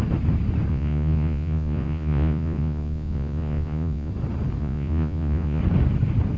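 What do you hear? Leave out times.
Wind buffeting the microphone.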